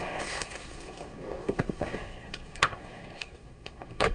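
Soft crinkling of plastic shrink wrap being pulled off a cardboard box, then a few faint clicks from handling the box. About four seconds in, a box cutter slits the box's tape seal in a few short, sharper scraping strokes.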